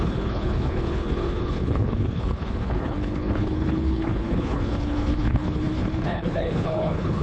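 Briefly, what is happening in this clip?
Sport motorcycle's engine running as it is ridden, heard with wind on the microphone.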